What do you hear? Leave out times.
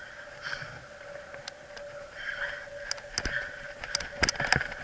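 Mountain bike ridden down a dirt singletrack.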